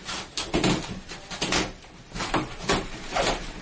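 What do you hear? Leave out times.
A cat batting and clawing at a toilet paper roll on its wall holder: a run of irregular knocks and rattles as the roll jerks on the holder, with rustling paper.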